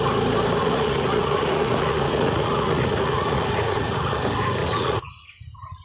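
Motorcycle engine running steadily while riding, with wind rush over it; the sound cuts off suddenly about four and a half seconds in.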